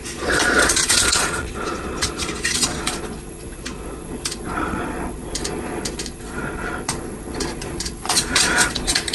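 Light clicks and plastic handling noise from small plastic parts being worked by hand: thin tubes being pushed into the push-fit connectors of a plastic SureStop remote stop-tap switch. The clicks are scattered, with a small cluster near the end.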